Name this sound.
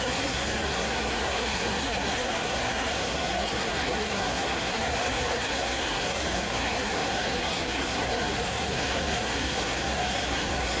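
freight train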